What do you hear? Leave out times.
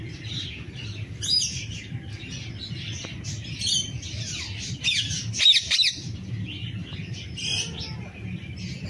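Indian ringneck parakeet calling with shrill, high-pitched squawks.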